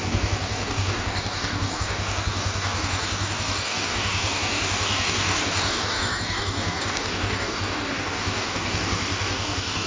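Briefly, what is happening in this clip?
Suzuki Skydrive 125 scooter's single-cylinder four-stroke engine idling steadily with an even low pulse.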